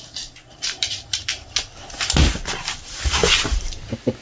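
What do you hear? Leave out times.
Boxer dog pouncing at a laser dot: claws tapping and scrabbling on a laminate floor and rug.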